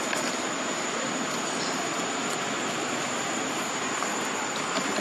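Steady outdoor background hiss with a thin, high, steady whine over it, and a short faint click about a third of a second in.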